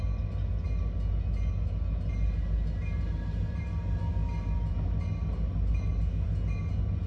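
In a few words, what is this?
diesel locomotive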